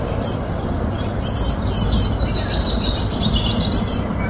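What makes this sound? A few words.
bird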